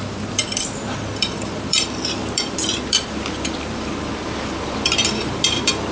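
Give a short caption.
Spoons and forks clinking and scraping against ceramic plates and bowls during a meal: scattered light clicks at irregular intervals.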